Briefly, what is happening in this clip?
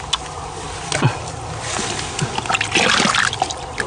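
Wet mud and water squelching and dribbling as a hand and a knife dig into a muddy underground fish hole, with scattered scrapes and clicks.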